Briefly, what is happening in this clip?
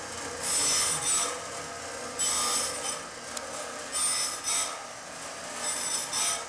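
Automatic band saw sharpener dry-grinding a bandsaw blade tooth by tooth.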